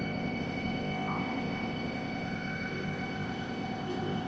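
A steady high-pitched tone with several overtones comes in just after the start, holds one pitch for about five and a half seconds and then stops, over a low steady hum and background noise at a Shinkansen platform.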